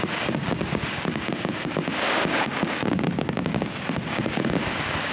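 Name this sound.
fireworks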